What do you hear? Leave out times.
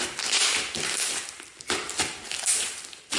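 Hands squeezing and kneading a large mass of slime mixed with foam beads.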